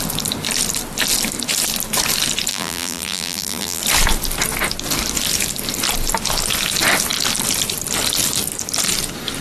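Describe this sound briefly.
Chopsticks stirring and tossing a large heap of noodles in thick black bean sauce, with a wet, sticky crackle and sharp clicks scattered throughout.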